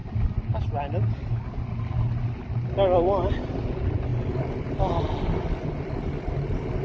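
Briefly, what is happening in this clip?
Wind buffeting a handlebar-mounted phone's microphone on a moving bicycle: a steady low rumble with louder surges. Short vocal sounds from the rider come through now and then, and there are a few sharp clicks.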